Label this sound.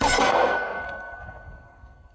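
pistol and steel target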